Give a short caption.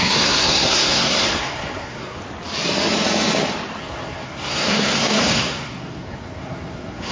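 Twin small plastic-geared DC motors of a robot car whirring in stop-start bursts as it drives and turns.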